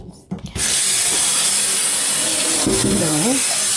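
A few light knocks, then a kitchen faucet opens about a second in and water runs steadily into a slow-cooker crock as it is rinsed out in a stainless steel sink.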